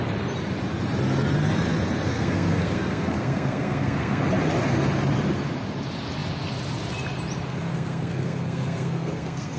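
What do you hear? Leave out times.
Road traffic going by.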